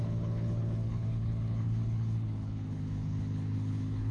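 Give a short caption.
An off-road 4x4's engine running at low, steady revs.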